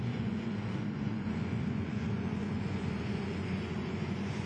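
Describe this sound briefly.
A pack of dirt-track stock cars racing, many engines running together in a loud, steady din.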